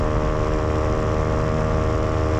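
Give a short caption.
Vittorazi Moster 185 Plus single-cylinder two-stroke paramotor engine running steadily in flight.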